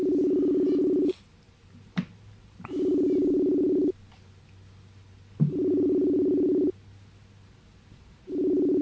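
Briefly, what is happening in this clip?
Ringback tone of an outgoing phone call ringing unanswered.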